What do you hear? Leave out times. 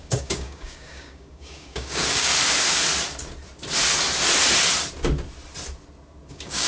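Hands rubbing and sliding over a large cardboard box.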